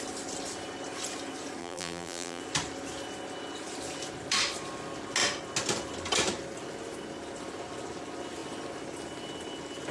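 Linguine cooking in a thick tomato-and-lobster sauce, bubbling steadily in a wide stainless pan as the sauce reduces and the pasta absorbs it. A few sharp clicks stand out over the bubbling, the loudest about four and a half seconds in, with a quick cluster just after.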